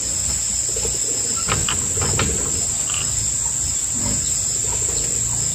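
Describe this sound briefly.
A steady high-pitched insect chorus.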